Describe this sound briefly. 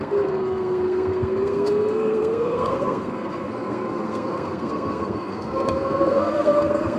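Sur-Ron X electric dirt bike riding at speed: a motor and drivetrain whine that rises and falls in pitch as it speeds up and eases off, over the rush of tyres on grass. The bike's bearings are worn and noisy.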